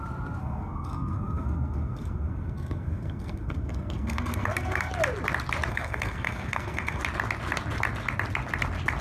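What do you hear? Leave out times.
An emergency vehicle siren wailing.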